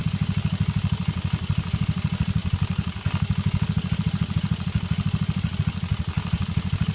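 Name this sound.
scooter engine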